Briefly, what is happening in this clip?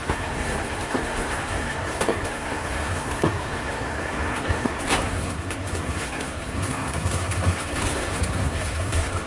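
Moving passenger train heard from inside the carriage: a steady rumble with a thin high whine over it, and scattered sharp knocks and clanks.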